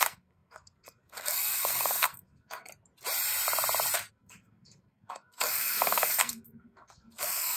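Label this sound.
cordless drill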